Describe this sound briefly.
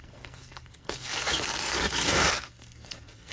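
Packaging crinkling and rustling as an item is unwrapped.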